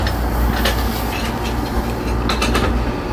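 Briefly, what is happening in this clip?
A few scattered light clicks and taps of metal gas-stove burner heads and caps being set and wiggled into place by hand, seated firmly so they don't shift.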